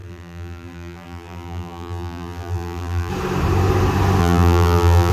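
Engine of a large truck growing louder as it approaches and passes close by, a deep steady hum that is loudest from about three and a half seconds in.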